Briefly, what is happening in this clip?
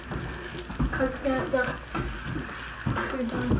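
Hands squishing and stirring liquid glue in a plastic bowl: a run of small wet, sticky clicks and squelches, with quiet voices in between.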